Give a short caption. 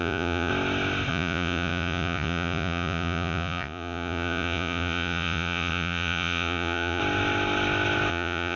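Small dirt bike engine under way: its pitch climbs and drops back several times as it accelerates through the gears.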